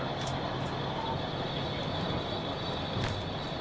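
Steady rush of road and wind noise with a low engine drone from a police cruiser driving at over 100 mph, heard from inside the car.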